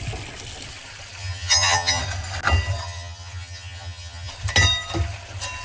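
Wood fire burning in the round firebox of a metal-topped stove, with a low rumble under a few sharp clinks and pops, the loudest about one and a half and four and a half seconds in, some of them ringing briefly.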